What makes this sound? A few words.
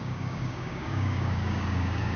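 engine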